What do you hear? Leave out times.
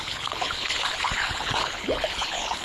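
Wading and groping in a drained pond's thick mud and shallow water: wet squelching and sloshing.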